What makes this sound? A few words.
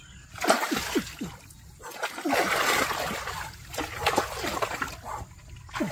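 water splashing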